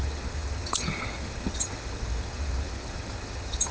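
A single computer mouse click about a second in, with a few fainter ticks after it, against near silence.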